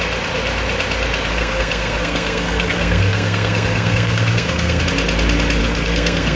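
Powered bead roller running forward, its motor and drive humming steadily as the dies roll step beads into a sheet-metal panel; the hum shifts and grows a little louder about three seconds in.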